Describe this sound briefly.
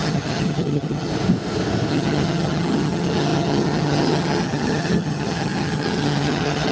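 Airliner's engines on approach to land: a steady rumble of engine noise.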